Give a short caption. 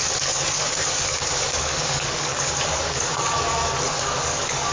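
Freshly added sliced onions sizzling in hot oil in a pan: a steady hiss over a low hum.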